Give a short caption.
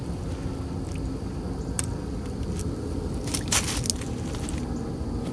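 Small lake waves lapping and gurgling against shoreline rocks over a steady low rumble of wind.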